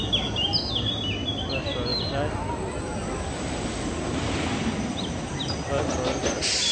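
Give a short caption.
Roller coaster train running along its steel track, a steady low rumble.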